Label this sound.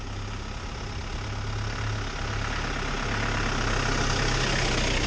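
4x4 engine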